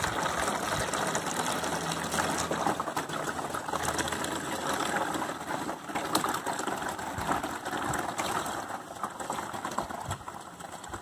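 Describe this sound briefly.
Distilled water pouring through a funnel into a plastic jug of coolant concentrate.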